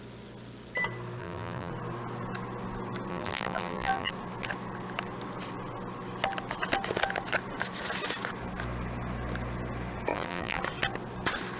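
Microwave oven started with a short beep about a second in, then running with a steady low hum. Scattered clicks and knocks sound over it.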